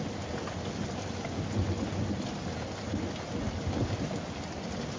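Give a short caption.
Heavy rain in a thunderstorm.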